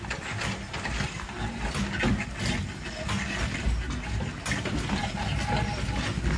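Horse-drawn sleigh moving over packed snow: the horse's hooves plod, with irregular clicking and rattling from the sleigh and harness.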